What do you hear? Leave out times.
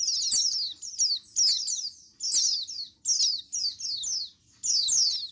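A caged flock of white-eyes (pleci) chirping and singing together: a loud, dense, unbroken chatter of rapid high notes, each falling in pitch.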